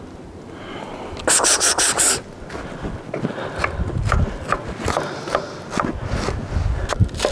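Chef's knife chopping fresh herbs on a wooden chopping board: a quick run of strokes about one and a half seconds in, then single knocks of the blade on the board about two a second.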